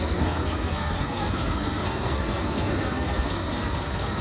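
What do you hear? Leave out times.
Airless paint sprayer gun hissing steadily as it sprays a fan of paint.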